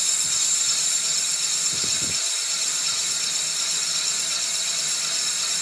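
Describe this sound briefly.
Metal lathe turning a brake disc, the cutting tool shaving chips off the spinning face.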